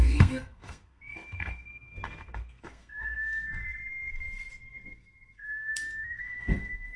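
A person whistling a slow run of long, single held notes, each drifting slightly upward. Two sharp knocks come close together near the end.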